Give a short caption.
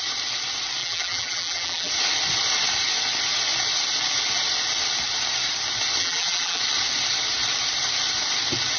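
Shredded cabbage frying in a nonstick frying pan, a steady sizzle and hiss, with soft scrapes of a silicone spatula as it is stirred now and then.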